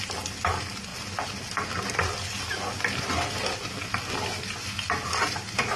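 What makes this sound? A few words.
frying eggs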